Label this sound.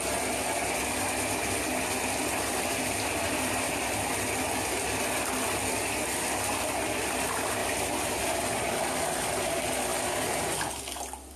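whirlpool bath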